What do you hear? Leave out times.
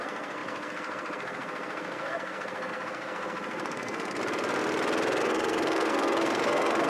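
Honda Pro-kart's four-stroke engine idling on the grid.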